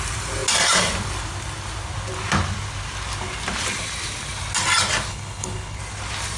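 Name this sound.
stir-frying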